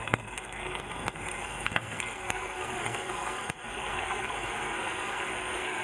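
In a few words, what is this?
sizzling food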